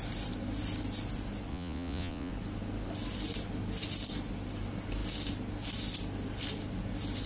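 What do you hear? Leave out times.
Flat paintbrush stroking glue varnish over a diamond-painting surface of resin rhinestones: soft, repeated brushing swishes.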